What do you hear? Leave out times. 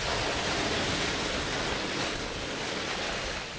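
Ocean surf.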